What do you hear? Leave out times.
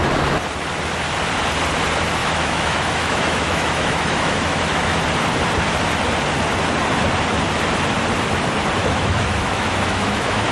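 Steady rush of water pouring over a concrete canal spillway.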